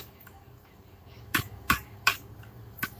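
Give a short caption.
Knife chopping on a cutting board.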